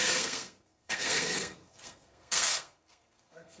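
Steel shovel scraping across a concrete floor and turning over a dry pile of sand and cement, three strokes about a second apart. The dry mix is being blended evenly before water goes in.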